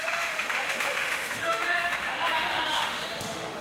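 Overlapping voices of players and onlookers calling out in a gym, with a basketball bouncing on the hardwood court.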